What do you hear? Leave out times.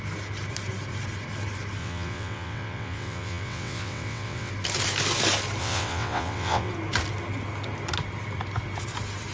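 Brisk rubbing: a paper towel wiping a small metal guitar part.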